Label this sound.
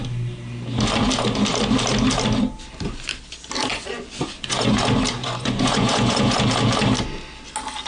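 sewing machine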